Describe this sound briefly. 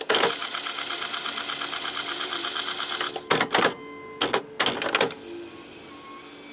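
The cassette transport of a Sony CMT-NEZ30 micro stereo, running with its door off.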